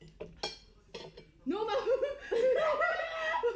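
A few light clicks of forks against plates, then, from just under one and a half seconds in, loud high-pitched laughter in short bouts.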